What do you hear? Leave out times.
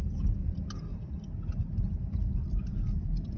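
Car driving, heard from inside the cabin: a steady low road and engine rumble.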